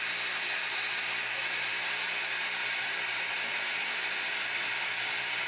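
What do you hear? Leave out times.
Portable hot bonder's vacuum pump running steadily, a high hiss over a low hum.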